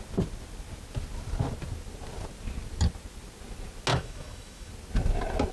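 Scattered clicks and knocks as a Waste King garbage disposal is turned and worked loose from its sink mounting ring, with one sharp click about four seconds in and a cluster of knocks near the end.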